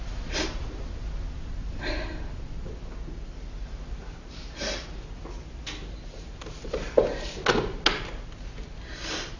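A woman's quiet, audible breaths and sniffs in grief, with three short clicks close together about three-quarters of the way through.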